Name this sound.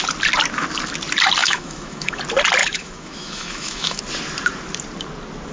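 water splashing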